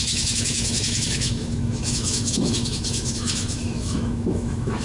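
Fingers rubbing quickly back and forth over skin, scrubbing at a flaky fake-skin coating on a forearm: faint, fast scratchy strokes about ten a second, in two spells of about a second and a half each.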